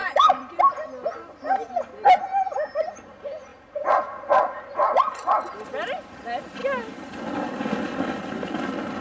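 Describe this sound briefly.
A team of sled dogs barking in sharp bursts, with yips and whines in between: excited harnessed dogs eager to run.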